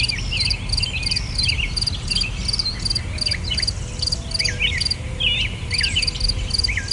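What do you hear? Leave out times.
Outdoor nature soundscape: many birds chirping and calling in short sweeping notes over a steady pulsing chorus of insects, with a low rumble underneath.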